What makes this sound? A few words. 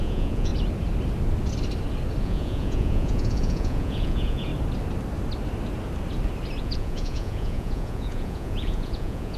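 birds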